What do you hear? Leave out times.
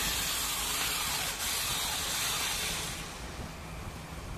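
Electric hand drill running under load, its twist bit boring through an aluminium window section.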